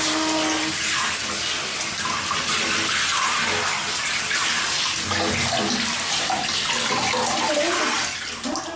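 Handheld shower sprayer running, water splashing onto a dog's coat and into a plastic tub, a steady rushing hiss that cuts off suddenly near the end.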